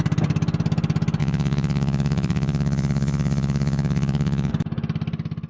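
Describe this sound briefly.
Small engine of a wooden outrigger boat starting.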